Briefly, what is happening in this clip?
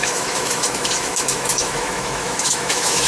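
Fried eggs sizzling in oil in a hot nonstick frying pan.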